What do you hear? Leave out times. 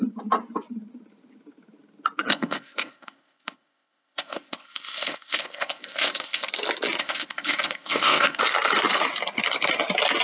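Dried chickpeas poured from a plastic bag through a plastic funnel into a plastic water bottle.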